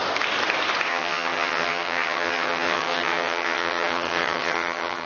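Church congregation applauding. The clapping starts suddenly and dies away near the end.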